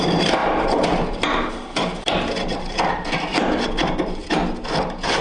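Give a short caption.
Firebricks being slid and scraped into place in a wood stove's firebox, rough brick rubbing against brick and the steel stove body, with frequent short knocks as they settle and a few brief pauses.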